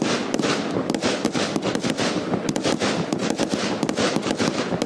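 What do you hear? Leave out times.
Hallmark Fireworks' Game On firework barrage firing.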